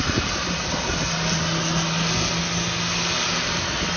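Electric pressure washer running with a steady hum that firms up about a second in, with wind buffeting the microphone.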